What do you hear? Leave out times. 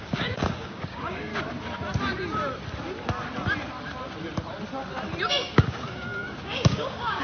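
A football being kicked during play: a handful of sharp thuds.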